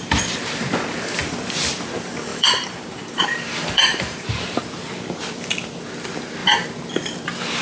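Cutlery clinking against plates at a dinner table: a handful of sharp, scattered chinks a second or more apart, over low room hum.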